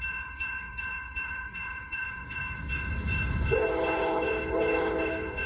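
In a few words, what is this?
crossing bell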